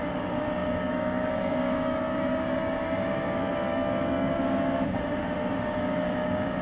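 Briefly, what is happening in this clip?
Audi R8 LMS race car's V10 engine heard from inside the car under full acceleration, the pitch climbing through each gear and dropping back at four quick upshifts, from third to seventh gear.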